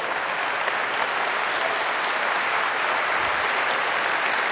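A large seated audience applauding, the clapping swelling as it begins and then holding steady as a dense patter of many hands.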